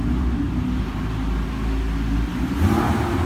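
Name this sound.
car engine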